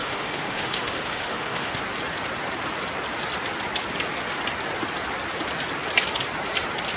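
Steady rain falling, a continuous hiss with scattered sharp ticks of drops striking nearby surfaces, one louder tick about six seconds in.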